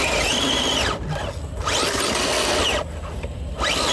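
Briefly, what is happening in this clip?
The electric motor and gear drivetrain of a 1/10-scale RC rock crawler whining, the pitch rising and falling as the throttle is worked in short bursts with brief pauses between them.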